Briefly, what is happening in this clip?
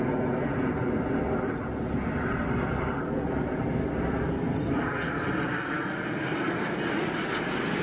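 Jet engines of a formation of aerobatic display jets flying overhead, a steady loud roar that swells and fades as they pass.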